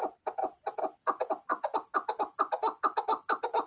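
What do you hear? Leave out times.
Chukar partridge calling.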